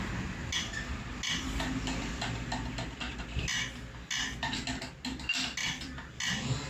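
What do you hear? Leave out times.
Tractor diesel injector nozzle on a hand-pump nozzle tester, popping out short, sharp spray bursts one after another as pressure is pumped up to its opening pressure. A steady low hum runs underneath.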